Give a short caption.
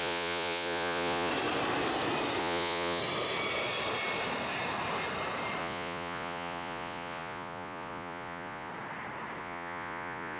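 Jet airliner engines on landing approach: a Boeing 767-300ER's twin engines pass close overhead.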